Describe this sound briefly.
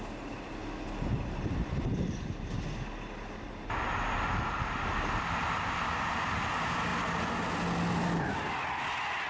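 Trains passing close by in several takes cut together, the sound changing abruptly at each cut: an electric locomotive rolling past.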